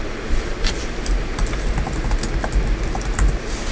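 Typing on a computer keyboard: an irregular run of quick key clicks as a search word is typed.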